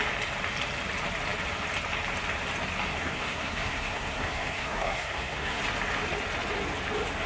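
Steady sizzling of onion, garlic and tuna frying in a non-stick pan while tomato soup is poured in, with a spatula starting to stir near the end.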